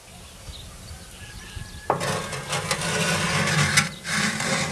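A black metal pan knocks against and scrapes across the metal floor of a wood-burning stove's oven as it is pushed in: a sharp knock about two seconds in, then about three seconds of scraping and clattering.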